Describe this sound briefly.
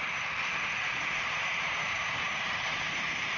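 Airbus A340-300's four CFM56 turbofan jet engines running at taxi power: a steady whine over a low rumble.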